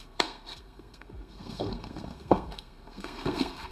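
Cardboard motherboard box being opened and handled: a sharp tap less than half a second in and another about two and a half seconds in, with softer rubbing and rustling of cardboard in between.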